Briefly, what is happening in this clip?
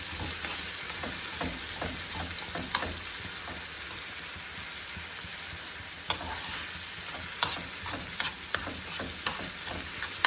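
Tomato paste and tomatoes sizzling in butter in a frying pan while a spoon stirs them, knocking and scraping against the pan at irregular intervals.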